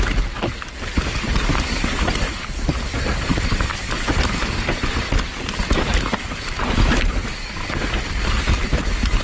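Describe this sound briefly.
Downhill mountain bike riding fast over a rough dirt trail: tyres rolling over dirt and rocks, with the bike clattering and rattling over bumps and wind buffeting the microphone.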